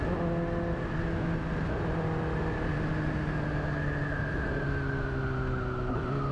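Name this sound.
motorcycle engine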